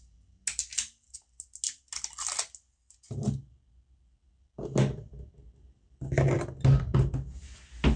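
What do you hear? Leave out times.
AAA batteries being fitted into the plastic battery compartment of a Casio fx-CG50 graphing calculator: a string of knocks and clicks as each cell is pressed in against the spring contacts, with a few brief scraping rustles in between.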